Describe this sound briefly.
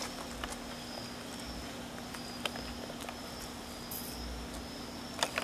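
Night-time outdoor ambience: insects chirring in a high, pulsing drone over a low steady hum, with a few scattered clicks and scuffs, like footsteps.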